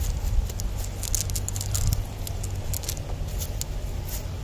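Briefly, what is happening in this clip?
Wet nylon fishing net and water weeds rustling and crackling as hands pick through them, with scattered small clicks over a low, steady rumble.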